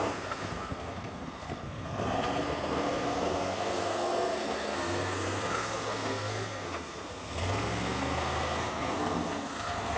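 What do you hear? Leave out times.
Pickup truck engines revving hard and repeatedly as the trucks churn through deep slush and mud, the pitch rising and falling with the throttle.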